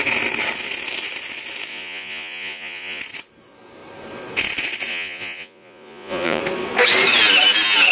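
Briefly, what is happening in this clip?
Flux-core welding arc crackling and hissing on the steel mower deck in short stop-start runs.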